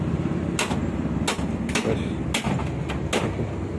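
Aluminium interlock profile knocked into place on a domal sliding window sash: six sharp metallic knocks at uneven intervals as it seats.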